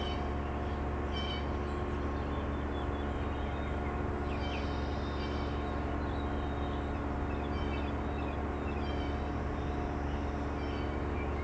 Soundscapes > Other
A Spring Day With Machinery and Birds In A Residential Neighborhood-002
This is part 2 of a 3 part field recording taken one spring day in a neighborhood. There was lots of machinery and birds. The first part feature heavy machinery. This second part features birds, a dog barking and chainsaw.